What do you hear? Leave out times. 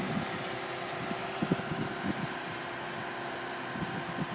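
Marine travel lift running as it hoists a sailboat out of the water in slings.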